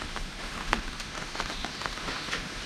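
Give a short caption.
Light rain pattering on an umbrella overhead: many small, irregular taps over a soft hiss.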